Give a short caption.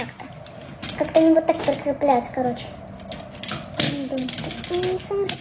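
A child's wordless vocal sounds.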